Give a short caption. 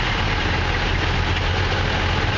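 Diesel engines of military trucks driving slowly past in a line: an M1009 CUCV Blazer.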